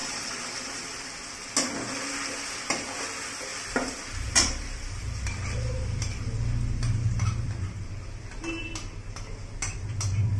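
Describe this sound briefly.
Wet beetroot paste hitting hot mustard oil in a steel kadai.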